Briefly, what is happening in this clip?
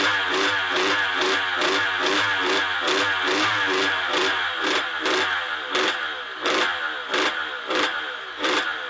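Honda CR85R's 85 cc two-stroke single-cylinder engine on a stand, revved in repeated throttle blips.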